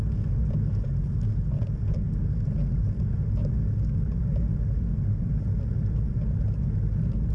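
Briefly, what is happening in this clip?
Steady low wind rumble on the microphone of a camera on a road bike riding at speed, mixed with the hum of the tyres on tarmac.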